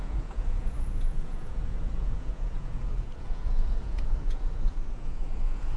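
Wind buffeting a camera microphone on a moving bicycle: a continuous, gusting low rumble, with a few faint clicks late on.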